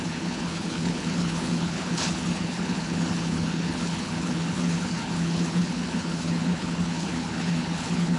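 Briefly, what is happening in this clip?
A machine's steady low hum, unchanging, over a faint even hiss.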